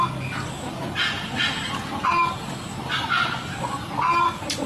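Chickens clucking, a short call about once a second.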